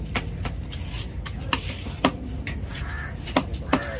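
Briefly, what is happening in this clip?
Heavy knife chopping and cutting tuna loin on a wooden log chopping block.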